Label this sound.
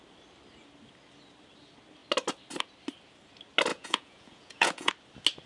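plastic bottle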